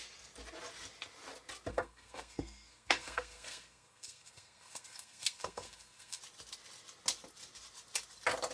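Jigsaw puzzle pieces being lifted out of a plastic tray and handled on a tabletop: scattered light taps, clicks and rustles, with a louder clatter about two and a half seconds in and again near the end.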